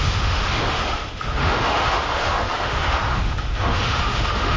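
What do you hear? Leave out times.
Wind buffeting the microphone of a moving skier, a heavy low rumble, over the hiss and scrape of skis sliding on packed snow that swells and fades with the turns.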